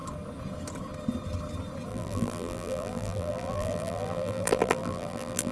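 Handling noises over a low steady room hum: a run of short rising squeaks a little past the middle, then a few sharp clicks near the end as objects are set down on the countertop.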